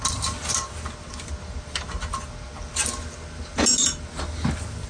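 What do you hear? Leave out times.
Scattered small clicks and light rattles of broken, brittle ABS plastic inner-bezel pieces being worked loose by hand from an iMac G3's CRT frame.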